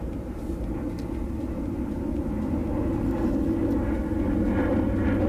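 Aircraft engine drone passing overhead: a low steady drone that grows gradually louder.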